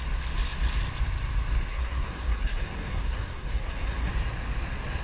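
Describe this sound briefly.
Wind buffeting the microphone of a camera on a moving motorbike, a steady low rumble with the motorbike's engine running underneath.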